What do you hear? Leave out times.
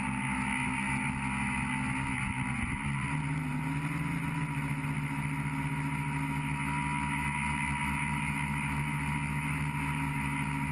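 Multirotor tricopter's electric motors and propellers, picked up by the onboard camera as a steady multi-toned whine. The pitch shifts slightly a few times as the throttle changes.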